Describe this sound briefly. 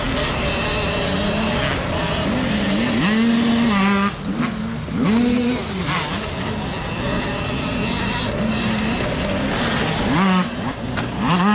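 Talaria Sting electric dirt bike with a K.O. F-Spec motor, its motor whine rising and falling quickly in pitch as the throttle is worked, over a steady rush of noise.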